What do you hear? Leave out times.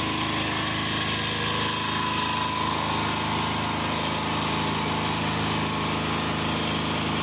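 186FA single-cylinder air-cooled diesel engine running steadily at a constant speed.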